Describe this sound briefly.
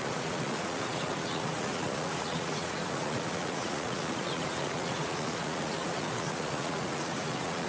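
River water rushing and flowing in a steady, unbroken stream.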